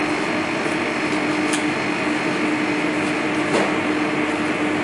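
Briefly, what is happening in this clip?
Steady mechanical hum of commercial kitchen ventilation.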